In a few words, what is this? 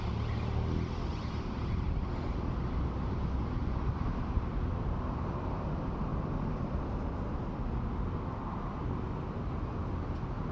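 siren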